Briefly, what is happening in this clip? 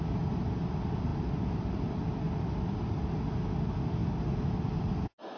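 Airliner cabin noise in cruise, a steady, loud rush of jet engines and airflow, heaviest in the low end.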